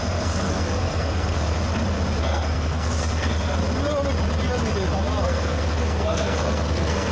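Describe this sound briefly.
Passenger train running along the line, heard from on board: a steady rumble of wheels on rail with thin high wheel squeal at times.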